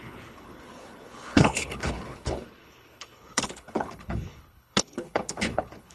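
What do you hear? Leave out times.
Sledgehammer smashing old white particleboard cabinets in a steel trailer: repeated, irregular cracks and crunches of splintering board, with thuds as pieces land.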